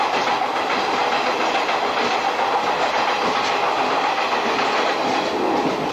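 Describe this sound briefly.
Electric suburban commuter train running steadily through a tunnel, heard from the cab: continuous rolling noise of wheels on rails with a fast, fine clatter.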